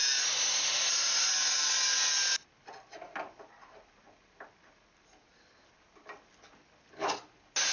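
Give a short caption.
Angle grinder with an abrasive disc cutting truck leaf-spring steel, in several loud spells of metal grinding with quiet gaps of small knocks between them.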